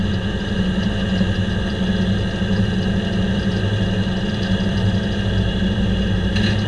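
Diesel engine driving a circle sawmill, running steadily with a low, even hum.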